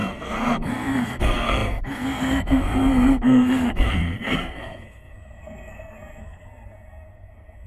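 A person imitating with the mouth a Tokyu 5000 series express train passing through a station without stopping: a hummed motor tone over rhythmic clicks, about two to three a second, for the wheels on the rail joints. It fades away about five seconds in as the train draws off.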